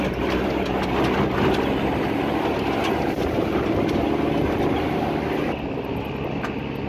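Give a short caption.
Mercedes-Benz Unimog's diesel engine running steadily while the truck drives off-road, heard from its open wooden cargo bed, with scattered knocks and rattles from the bed and the rough track.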